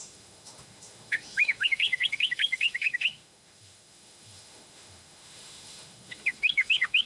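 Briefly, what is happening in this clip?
Young female yellow-vented bulbul (trucukan) singing in bouts of rapid, bubbling chatter.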